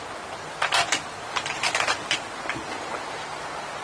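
Sparse, light clicks and ticks over a quiet background, irregular and a few a second at most, the loudest about a second in.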